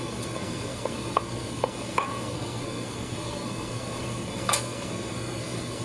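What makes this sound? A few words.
cutting board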